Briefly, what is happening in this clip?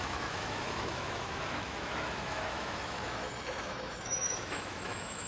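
Heavy vehicles, a bus and light trucks, working their diesel engines hard through a steep mountain hairpin close by, with steady engine and tyre noise.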